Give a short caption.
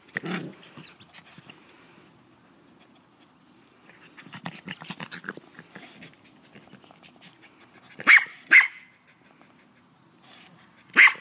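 Boxer dog barking at a dry leaf it is wary of. The short, sharp barks come in groups.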